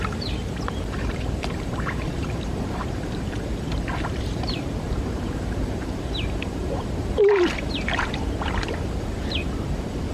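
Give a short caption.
Shallow muddy water sloshing and splashing as someone wades and gropes for fish by hand.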